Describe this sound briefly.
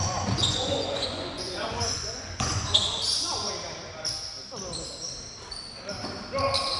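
Basketball bouncing on a wooden gym floor in live game play, with many sharp knocks and players' indistinct voices calling out in a large gym.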